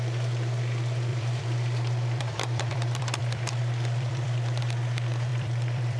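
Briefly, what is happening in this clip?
1986 Kenmore 60 Series direct-drive top-load washer in its spin cycle: the motor hums steadily as the basket spins and water drains out.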